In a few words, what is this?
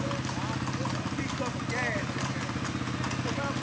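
horse hooves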